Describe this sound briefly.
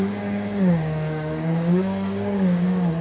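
Bissell Helix Turbo upright vacuum running on carpet, its motor hum dipping in pitch and recovering with each push and pull.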